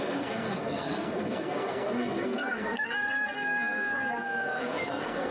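A caged rooster crowing once: one long, held call of about two seconds starting halfway in, over the steady chatter of a crowd.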